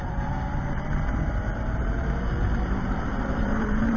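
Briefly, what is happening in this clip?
Toyota MR-S with a swapped-in 2ZZ four-cylinder engine heard from the cockpit at track pace.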